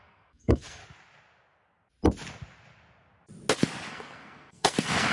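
A 30-06 bolt-action rifle firing several times, about one shot every second or so. Each shot is a sharp crack with a rolling echo tailing off; the last, near the end, is followed by a longer rush of noise.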